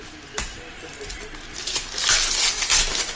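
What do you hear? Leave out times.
Basketball card pack wrappers being torn open and crinkled, with cards being handled. The crinkling comes in several sharp bursts.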